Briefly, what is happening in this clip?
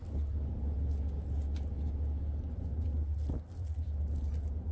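Wind buffeting the phone's microphone on a boat deck: a loud low rumble that cuts in and out in irregular gusts. Faint clicks and rustles from a dog chewing a treat sit underneath.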